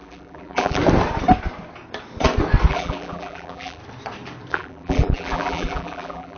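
Briggs & Stratton lawn mower engine being pull-started: about four yanks of the recoil starter, each spinning the engine briefly before it dies away, and it does not catch.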